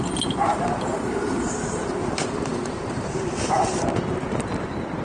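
Wood-fired hot-air Stirling engine running, a steady low mechanical noise, with a few light metallic clinks near the start and a single sharp click near the middle.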